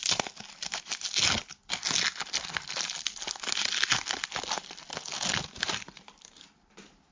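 Foil wrapper of a 1991 Pacific football card pack crinkling and tearing as it is ripped open by hand, with dense crackling that dies away near the end.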